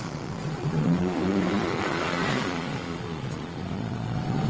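A motor vehicle engine nearby accelerating, its pitch rising in a couple of steps, then running steady and growing louder toward the end.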